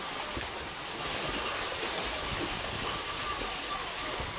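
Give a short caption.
Steady rushing of water from a curtain of water pouring off an arch into a water-park pool channel.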